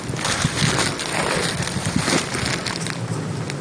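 Footsteps crunching through dry grass and brush, with irregular faint rustles and crackles that thin out toward the end.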